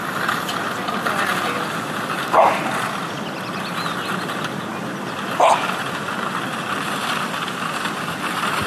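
A dog barks twice, single short barks about three seconds apart.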